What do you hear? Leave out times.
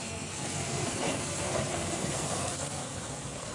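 Case IH Steiger 620 Quadtrac's six-cylinder diesel engine working under load, pulling an 870 Ecolo-Tiger disk ripper through corn stubble.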